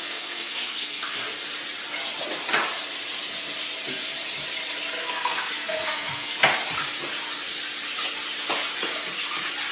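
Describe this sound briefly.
A utensil scraping frosting out of a plastic frosting tub, with a few sharp clicks of the utensil against the tub, over a steady hiss.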